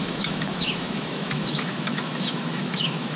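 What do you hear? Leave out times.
Scattered light clicks and taps of hand work on metal parts in a car's engine bay, as the brake master cylinder's mounting bolts are put back on by hand.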